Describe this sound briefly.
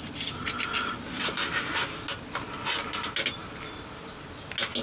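Light, sharp clicks and taps of a small plastic battery box and its wires being handled on a hard tabletop, about a dozen at irregular intervals.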